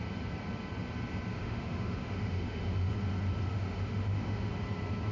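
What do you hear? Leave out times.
Steady hum of a running electric motor-driven pump: a low drone with several thin, steady high tones above it. It is the jockey pump, which runs almost continuously to keep the firewater line pressurized.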